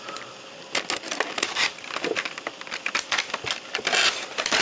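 Clear plastic packaging crinkling and crackling as it is handled, a run of irregular sharp crackles.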